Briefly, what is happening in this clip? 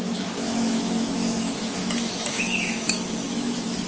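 Metal spoons clinking and scraping on plates as two people eat, with a few short sharp clinks, over a steady low hum.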